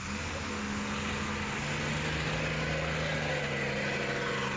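Diesel engine of a dump truck running under load on wet, slippery field soil. It revs up and gets louder about two seconds in, then holds steady.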